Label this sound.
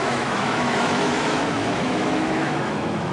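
race cars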